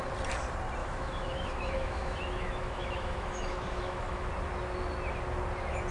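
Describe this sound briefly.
Songbirds chirping and singing in many short, quick downward notes over a steady low rumble.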